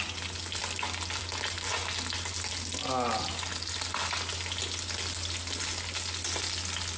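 Small fish sizzling and crackling as they fry in hot oil in a wok, stirred with a steel spoon that scrapes and clinks against the pan, over a steady low hum.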